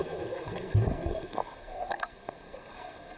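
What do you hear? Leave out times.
Muffled underwater pool sound picked up by an action camera held below the surface: water sloshing and gurgling around the camera as a swimmer strokes past.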